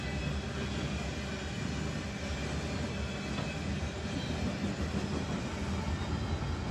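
Covered hopper cars of a CN potash freight train rolling past close by, a steady, loud noise of steel wheels on rail.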